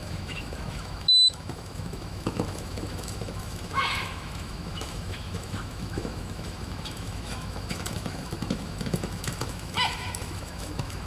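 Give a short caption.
A horse galloping a barrel racing pattern on arena dirt.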